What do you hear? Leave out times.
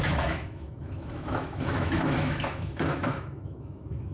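Blue crabs' shells and claws scraping and clattering against a plastic bucket as they are handled and lifted out.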